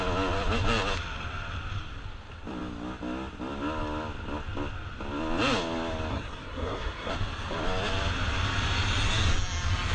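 1996 Kawasaki KX250 single-cylinder two-stroke motocross bike ridden hard on a dirt track, its engine revving up and down with each throttle change and gear shift, with one sharp rev peak and drop about five and a half seconds in.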